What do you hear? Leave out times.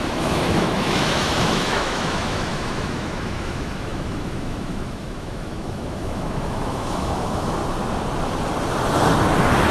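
Ocean surf.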